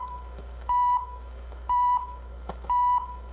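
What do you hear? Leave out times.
Countdown-leader beeps.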